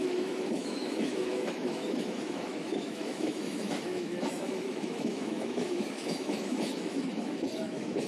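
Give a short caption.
Amaravati Express passenger train running at speed, heard from on board: a steady rumble of wheels on rail, dotted with frequent clicks and knocks from the track.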